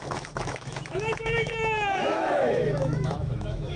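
A crowd of supporters shouting a slogan together, several raised voices overlapping and holding long notes, after a few claps in the first second.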